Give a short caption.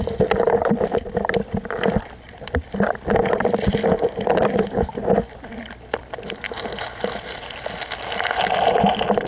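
Muffled sea water heard through an underwater camera's housing: sloshing, with many irregular clicks and knocks.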